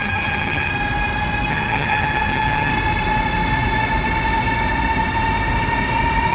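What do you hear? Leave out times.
Chinese CRH high-speed electric train moving through a station.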